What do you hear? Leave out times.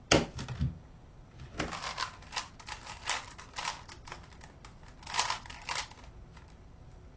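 Type C DIY 3x3 speedcube being turned fast by hand: rapid bursts of plastic clicking and clacking as the layers snap round, broken by short pauses.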